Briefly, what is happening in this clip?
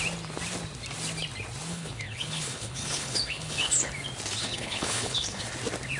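Small birds chirping here and there, over the repeated swish of tall grass brushing against a walker's legs.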